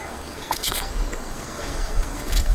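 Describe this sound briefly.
Irregular small crisp clicks and snicks of a knife trimming and slicing a fresh vegetable by hand, with pieces dropping into a glass bowl.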